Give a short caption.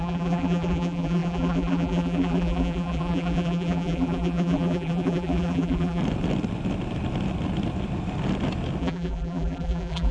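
Steady wind rush and road noise from a road bike in motion, heard through an action camera's microphone.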